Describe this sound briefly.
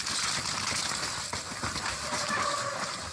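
Nukeproof Mega full-suspension mountain bike descending a rough, wet trail at speed: tyres churning over mud, roots and rocks, with a steady rush and a rapid clatter of knocks as the bike rattles over bumps.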